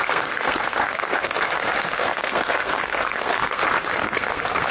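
A crowd applauding, many hands clapping steadily together.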